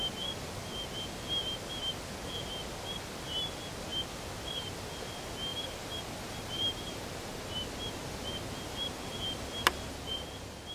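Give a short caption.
Crickets chirping steadily at night over a low outdoor background hum, with a few faint sharp clicks.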